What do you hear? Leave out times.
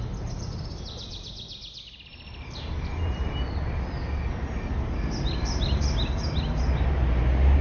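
Songbirds calling from bare treetops.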